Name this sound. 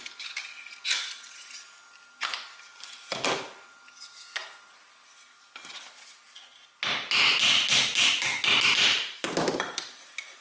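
hand tools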